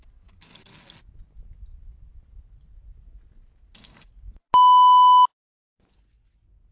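Oil sizzling in short bursts as sandwiches fry in a pan, then a loud, steady test-tone beep lasting just under a second, the tone that goes with a colour-bars test card, cutting off to brief dead silence.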